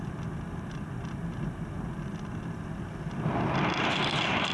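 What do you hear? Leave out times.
Tohoku Shinkansen running at speed, heard from inside the passenger cabin as a steady rumble.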